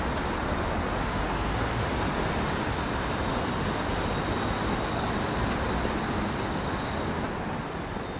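City street ambience: a steady hum of passing traffic, fading out near the end.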